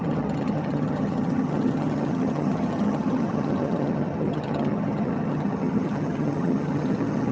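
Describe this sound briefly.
Steady cabin sound of a 2010 MCI D4500CL highway coach cruising at freeway speed: its Cummins ISM diesel engine running evenly under a constant hum of road and tyre noise, heard from inside the bus.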